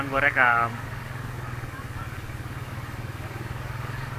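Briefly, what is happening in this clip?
Low, steady engine hum from a slow-moving road vehicle.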